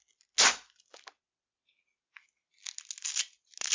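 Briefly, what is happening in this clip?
Velcro hook pieces ripped off a Velcro-loop-covered wooden rolling pin at different speeds.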